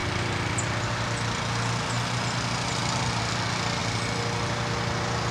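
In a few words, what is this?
motor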